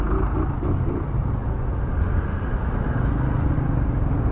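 An AKT motorcycle being ridden through slow city traffic: steady engine and road noise, heavy in low rumble, with no sudden events.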